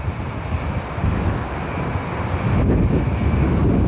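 Wind buffeting an outdoor microphone: an uneven low rumble that grows stronger over the last couple of seconds.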